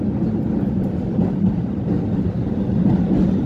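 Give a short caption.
Tatra-Yug K1M8 tram running along the track, heard from the passenger saloon: a steady rumble of wheels on rail with occasional sharp clicks over rail joints.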